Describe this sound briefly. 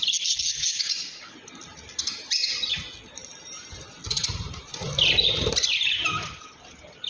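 A flock of budgerigars chattering.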